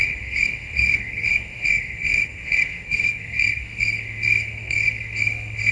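Cricket-like chirping, evenly repeated a little over two times a second, over a low steady hum.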